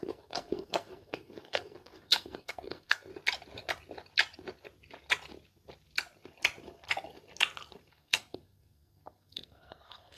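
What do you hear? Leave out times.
Close-up crunchy chewing of unripe green mango.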